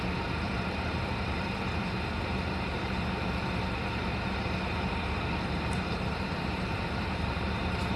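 Steady low rumble of idling vehicles, heard from inside a car stopped at a traffic light.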